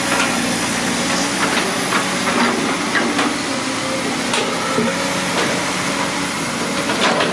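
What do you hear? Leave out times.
CAT long-reach hydraulic excavator running as its boom lifts and swings.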